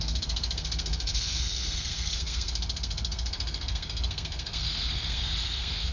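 BNSF diesel freight locomotives running in a rail yard, a steady low engine rumble with a hissing, fast even chatter over it.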